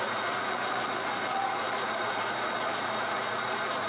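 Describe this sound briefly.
HO scale model diesel locomotive running with a steady diesel engine sound as it pulls a string of freight cars slowly through the yard.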